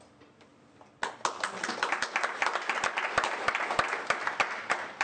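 Audience applauding: the clapping begins about a second in and thins out near the end.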